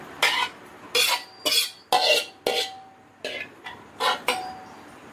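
Metal spatula scraping and knocking against a metal wok as cooked stir-fried vegetables are scraped out into a metal bowl. About eight short scrapes come in quick succession, one with a brief metallic ring.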